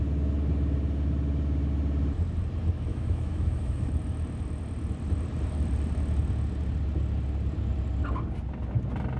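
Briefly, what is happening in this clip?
Single-engine light aircraft's piston engine and propeller droning steadily inside the cabin.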